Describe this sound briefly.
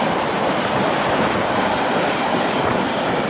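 Freight train of double-deck car-carrier wagons passing a station platform at speed.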